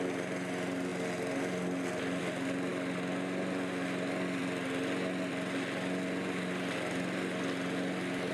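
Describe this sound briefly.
Cobra MX534SPH petrol rotary mower's Honda engine running steadily under load while the mower cuts grass in side-discharge mode, holding its speed as it powers through the grass.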